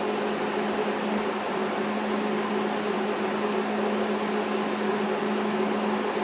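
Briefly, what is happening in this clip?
Steady mechanical hum of a running fan or air unit, with a constant low drone and even hiss, and faint scattered ticks on top.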